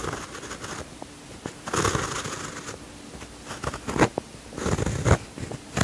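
A white ink pen scratching across textured paper in short separate strokes as kanji are written, with small sharp ticks as the tip lands and lifts. It is quiet throughout.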